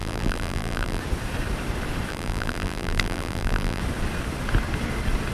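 Wind buffeting an action camera's microphone: an uneven low rumble with a hiss over it, with faint scattered ticks and one sharp click about three seconds in.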